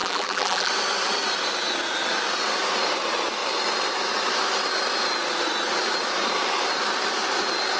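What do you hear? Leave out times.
Electric chainsaw running while cutting into a log, its chain lubricated with vegetable oil. It runs in two long bursts with a short pause between them. Each burst starts at once on a steady pitch, dips slightly at times, and winds down with a falling pitch as the motor coasts to a stop.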